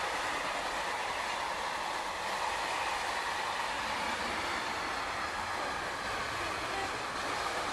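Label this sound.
freight train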